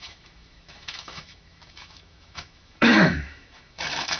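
A person clears his throat loudly once, about three seconds in. Then plastic wrapping rustles as a hand handles the bagged RC car body.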